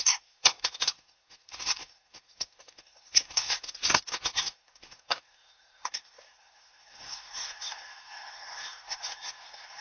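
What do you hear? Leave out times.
Red snap-off utility knife and white foam board being handled and cut: a run of irregular sharp clicks and scratchy strokes.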